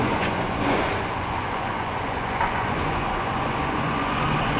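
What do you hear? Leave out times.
A car's engine and road noise while driving slowly, the engine note shifting with speed.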